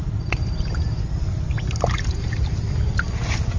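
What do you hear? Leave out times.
Hands sloshing and squelching through shallow muddy water while feeling for fish, with scattered small splashes and drips.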